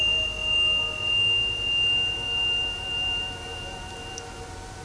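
A single high, pure ringing tone that holds steady and fades out about four and a half seconds in. Under it runs a soft low hum that gently swells and ebbs, with quieter wavering tones.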